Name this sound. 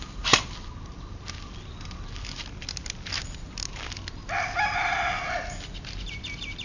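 airsoft gun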